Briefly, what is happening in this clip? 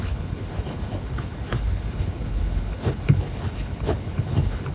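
Kaweco Special mechanical pencil writing on spiral-bound pad paper: the graphite lead scratches quietly across the sheet in many short strokes as it draws loops and letters.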